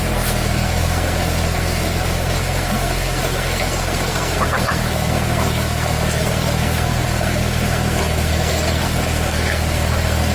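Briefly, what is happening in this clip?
Chickens calling a couple of times over a steady low hum.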